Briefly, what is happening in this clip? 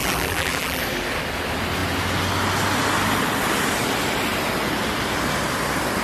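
Street traffic on wet asphalt: a steady hiss of tyres on the wet road.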